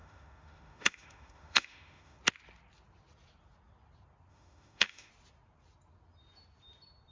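Hammerstone striking a creek flint core in hard-hammer percussion to knock off flakes: four sharp cracks, three in quick succession under a second apart, then a fourth about two and a half seconds later.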